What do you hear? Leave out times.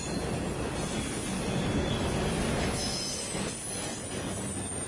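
Double-stack intermodal well cars rolling past on steel rails, a steady rumbling rush of wheels and cars. High-pitched wheel squeal comes and goes over it, about three spells of it.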